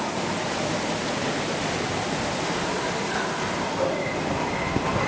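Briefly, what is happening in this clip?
Steady rush of falling and splashing water from an indoor waterfall beside the log flume channel.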